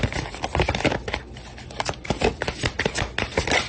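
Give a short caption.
A deck of tarot cards being shuffled by hand.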